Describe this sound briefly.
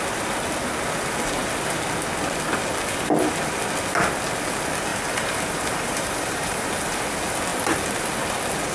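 Char koay teow noodles sizzling steadily in a hot cast iron skillet. Three sharp knocks cut through.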